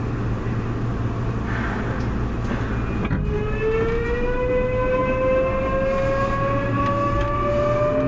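Toei 6300-series train's Hitachi GTO-VVVF inverter and traction motors, over a steady low rumble. About three and a half seconds in, after a click, the motors start a whine that rises steadily in pitch as the train accelerates, and a second, lower rising tone joins near the end.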